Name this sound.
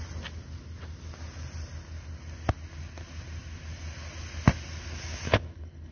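smoke firework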